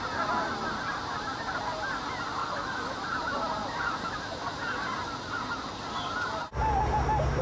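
A flock of wild geese calling together, many short honks overlapping in a continuous chorus. About two-thirds of the way through the sound cuts abruptly to a few louder, separate honks over a steady low rumble.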